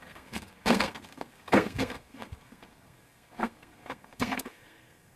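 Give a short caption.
About half a dozen short scuffs and crunches, irregularly spaced, of someone moving over the rocky, gravelly floor of a mine tunnel.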